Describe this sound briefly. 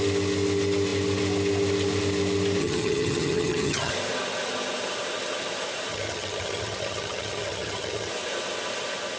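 Philips SL 202 front-loading washing machine running, heard at its motor and belt drive: a steady hum with a higher, even whine.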